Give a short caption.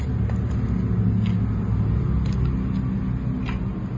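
Light metallic clinks, taps and scrapes as a motorcycle cylinder head and tools are handled.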